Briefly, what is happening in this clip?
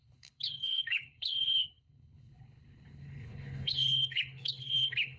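A caged prenjak singing loud, sharp chirps in quick pairs and triples.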